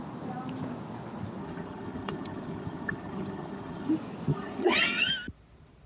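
Steady high-pitched chorus of insects, with a few faint ticks. About five seconds in comes a short, loud call with a wavering pitch, and then the sound cuts out.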